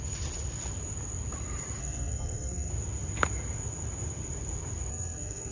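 Insects trilling in one steady, high-pitched, unbroken note, over a low rumble, with a single short click about halfway through.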